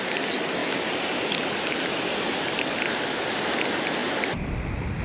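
Gulf surf breaking and washing onto a sandy beach. About four and a half seconds in it cuts to wind buffeting the microphone with a low rumble.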